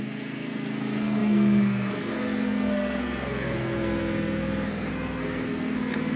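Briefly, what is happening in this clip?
455 cubic-inch Oldsmobile big-block V8 on fuel injection, breathing through headers and mufflers, pulling hard at full throttle against an engine dyno's load during a power sweep, its speed climbing through the low-to-mid rpm range.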